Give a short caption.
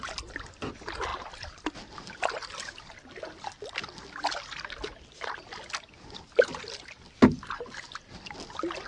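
Kayak paddle strokes: a double-bladed paddle dipping and pulling through calm water, each stroke a swish with dripping water.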